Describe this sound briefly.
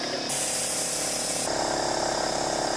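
Small portable air compressor running with a steady, rapidly pulsing buzz as it inflates a dirt bike tire.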